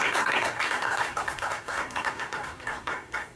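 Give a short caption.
Audience applauding.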